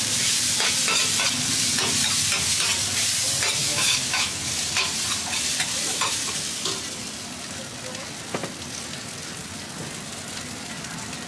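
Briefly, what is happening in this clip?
Fried rice with cabbage and greens sizzling in an oiled steel wok, with a metal spatula scraping and clacking against the pan as the rice is stirred and tossed.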